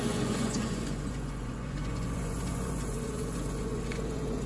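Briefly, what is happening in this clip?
John Deere 2210 compact tractor's three-cylinder diesel engine running steadily during front-loader work, with gravel scraping under the loader bucket and pouring out of it.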